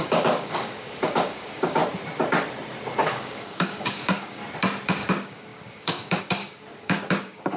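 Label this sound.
hammer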